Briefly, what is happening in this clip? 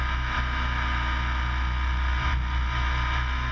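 Radio-controlled helicopter's motor and rotors in flight, heard from its own onboard camera: a steady whine over a low drone.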